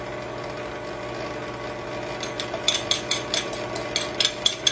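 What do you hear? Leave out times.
Electric mixer running steadily, beating buttermilk into a creamed cake batter.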